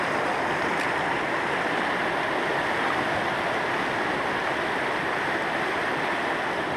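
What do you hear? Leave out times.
Fast mountain river rapids rushing steadily over rocks, with a few faint clicks.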